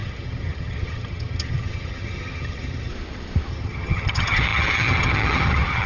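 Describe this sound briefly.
Skis hissing and scraping over snow on a downhill run, with wind rumbling on the microphone.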